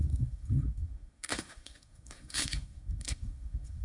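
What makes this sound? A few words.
snapping wood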